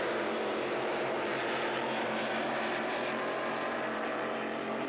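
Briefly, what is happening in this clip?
Racing powerboat engines running hard at speed, a steady, unbroken multi-tone drone.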